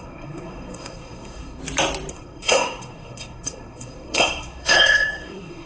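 A spoon knocking against a ribbed glass bowl: four sharp clinks, the last one ringing briefly, with a few faint ticks before them.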